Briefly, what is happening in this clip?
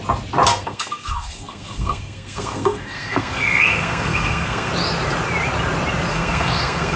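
A few light clicks and knocks of kitchen handling.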